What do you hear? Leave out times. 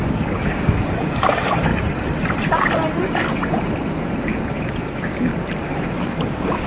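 Water sloshing and lapping as people wade and swim chest-deep through a muddy canal, with short voices calling now and then.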